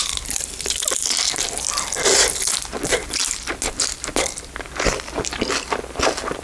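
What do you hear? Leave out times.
Close-miked eating of jjolmyeon, spicy cold chewy noodles with bean sprouts: a long run of wet crunching, chewing and biting, with noodle slurps and chopsticks stirring the sauced noodles in the bowl.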